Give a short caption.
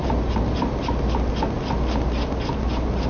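Spatula stirring soap batter by hand in a plastic mixing cup.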